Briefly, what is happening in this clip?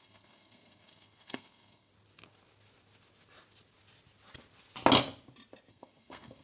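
Scattered small clicks, taps and scraping as hands handle metal prong snap-fastener parts and a piece of leather on a worktable.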